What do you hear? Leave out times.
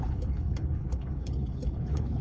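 Car driving slowly, with a steady low engine and road rumble heard from inside the cabin.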